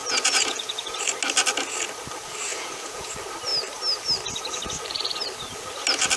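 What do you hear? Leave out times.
Animal calls: about four short chattering calls, each made of rapid pulses, and a few quick, thin, falling whistles in between.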